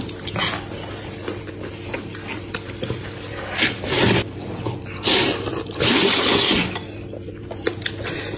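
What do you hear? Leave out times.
Wide, flat belt noodles being slurped up from chopsticks in a string of noisy slurps, some short and some drawn out.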